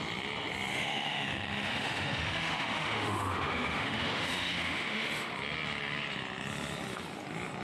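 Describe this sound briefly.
Petrol brush cutter engine running, its revs swelling and falling as it cuts roadside weeds.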